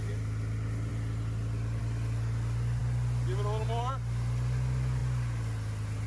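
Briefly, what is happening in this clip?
Jeep engine running under load during a mud recovery on a tow strap, a steady low drone whose pitch shifts a few times as the revs change.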